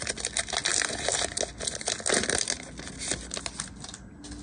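Foil wrapper of a trading card pack crinkling and tearing as it is peeled open, a dense run of crackles that stops about three and a half seconds in.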